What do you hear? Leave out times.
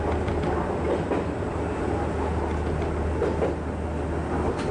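Chichibu Railway 5000 series electric train running along the line, heard from inside the driver's cab: steady running noise of the wheels on the rails and the running gear.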